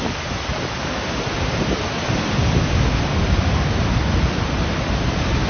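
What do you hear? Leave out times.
Steady, heavy rush of a huge waterfall, Niagara's Horseshoe Falls, heard close to its brink: a constant, deep roar of falling water with no pauses.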